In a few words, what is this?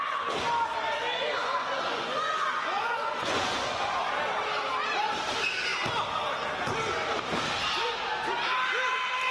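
wrestling ring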